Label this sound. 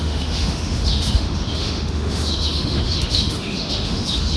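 birds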